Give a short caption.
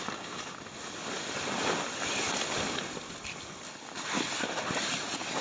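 Nylon tent fabric and gear rustling and crinkling as someone moves around inside a small tent.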